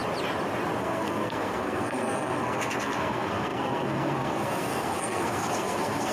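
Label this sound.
tram-train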